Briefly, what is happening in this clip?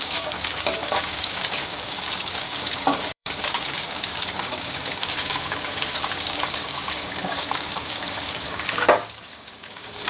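Flour-coated chicken pieces deep-frying in hot oil in a wok, a steady sizzle with crackling, while metal tongs and a slotted ladle scrape and clink against the wok as the pieces are turned.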